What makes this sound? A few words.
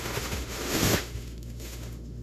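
plastic bag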